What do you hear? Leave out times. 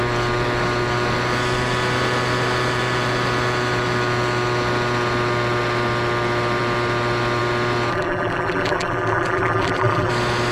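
Electric motor and propeller of a Versa flying wing in cruising flight, picked up by the onboard camera: a steady droning hum with a stack of whining overtones, shifting slightly in pitch a few times.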